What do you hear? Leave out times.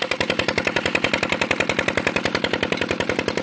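Single-cylinder stationary diesel engine running steadily with a rapid, even exhaust beat, driving a tubewell pump by a flat belt.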